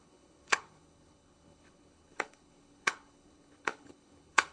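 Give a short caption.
Nokia E7's sliding QWERTY keyboard being snapped open and shut.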